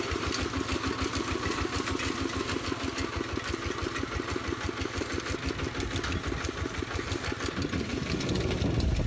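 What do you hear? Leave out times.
Single-cylinder diesel engine of a two-wheel walking tractor running steadily with an even, fast putting beat while it pulls a disc plough through the soil.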